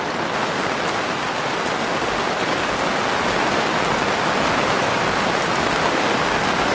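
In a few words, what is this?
rain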